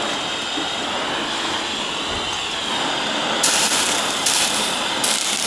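Small propane torch hissing steadily as it heats a high-carbon steel blade for tempering. From about three and a half seconds in come several short, sharp sizzles as water droplets hit the hot steel and bounce off, a sign the blade is at roughly 350 to 400 °F.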